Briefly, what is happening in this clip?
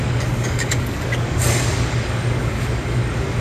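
Steady low hum of shop background noise, with scattered light metallic clicks and taps as an idler pulley and its nut are fitted by hand onto a metal supercharger bracket.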